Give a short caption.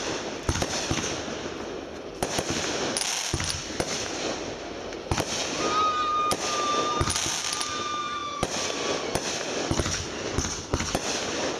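Aerial fireworks going off in quick succession: repeated sharp bangs of bursting shells over dense crackling.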